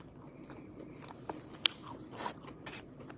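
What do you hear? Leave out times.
Close-up chewing and mouth sounds of a person eating creamy pasta with chicken: irregular wet clicks and smacks, some sharper than others.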